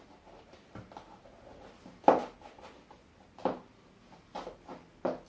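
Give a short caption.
High-heeled shoes clicking and knocking on a wooden floor in irregular steps and shuffles.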